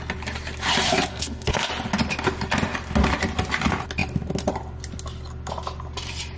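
Plastic baby bottles being pulled from their cardboard boxes and handled on a counter: a rustle of cardboard about half a second in, then a run of light plastic clicks and knocks as bottles and parts are set down and fitted together.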